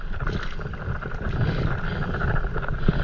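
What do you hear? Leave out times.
Stand-up paddleboard paddle strokes dipping and pulling through calm sea water, the level swelling and easing from stroke to stroke, with wind rumbling on the microphone.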